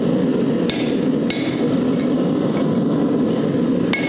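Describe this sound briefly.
Hammer blows on a hot cut, cutting into a hot railroad spike: about half a dozen ringing metal strikes, spaced irregularly and some in quick pairs. A loud, steady rushing noise runs underneath.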